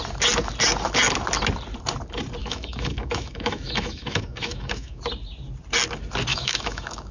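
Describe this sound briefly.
Ratcheting screwdriver clicking in short runs as a bolt is driven into the plastic panel under the bonnet and tightened down.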